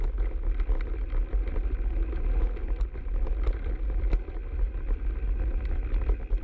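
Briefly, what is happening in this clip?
Mountain bike riding fast down a rough dirt trail: wind rumbling on the handlebar camera's microphone over tyre noise, with frequent small clicks and rattles from the bike over the bumps.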